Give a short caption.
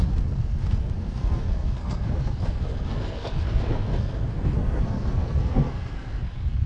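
Heavy wind buffeting the microphone over the low sound of a Force Gurkha diesel 4x4 crawling across loose rock, with faint clicks of stones under the tyres.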